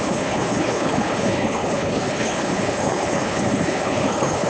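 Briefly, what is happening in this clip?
Handheld butane kitchen torch running with a steady, loud roaring hiss while flame-searing sushi nigiri.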